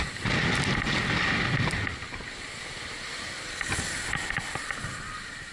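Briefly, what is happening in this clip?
Wind buffeting an action camera's microphone as a bicycle is ridden, with scattered knocks and rattles from the bike over rough pavement. The wind swells in louder rushes.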